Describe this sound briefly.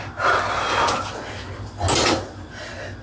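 Heavy breathing of a man catching his breath after hard exercise, faint and breathy.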